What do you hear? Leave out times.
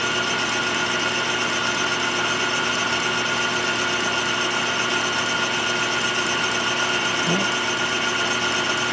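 Lathe running at a steady speed, its motor giving an even hum with several steady tones, as a ring spins on a mandrel in the chuck.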